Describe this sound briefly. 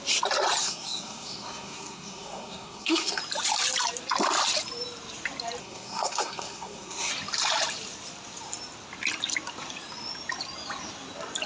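A hooked fish thrashing at the pond surface, splashing and churning the water in short irregular bursts.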